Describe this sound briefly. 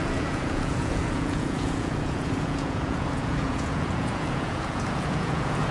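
Road traffic on a rain-wet highway: vehicle engines humming nearby over a steady hiss of tyres and rain.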